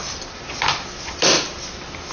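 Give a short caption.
Magnetic hardwood toy blocks clacking together and onto a tabletop as they are snapped into place: about nine sharp clacks at irregular intervals.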